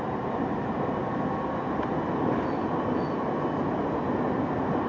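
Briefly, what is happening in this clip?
Running noise of a moving train heard from inside the car: a steady rumble and rush of wheels on the rails.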